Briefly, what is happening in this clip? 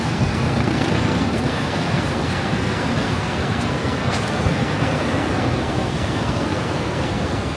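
Road traffic noise.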